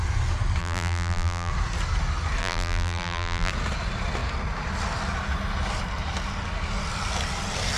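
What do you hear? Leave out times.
Radio-controlled rock crawler working over rocks: scattered sharp clicks and knocks over a steady low rumble.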